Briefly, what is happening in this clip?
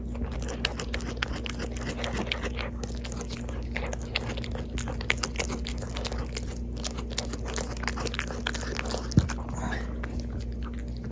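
Small dog gnawing on a lamb chop bone.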